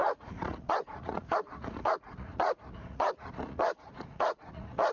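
German Shepherd protection dog barking in a steady, rapid rhythm, a little under two barks a second, as it guards in protection training.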